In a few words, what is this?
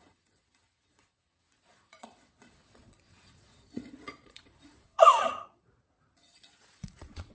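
cake pan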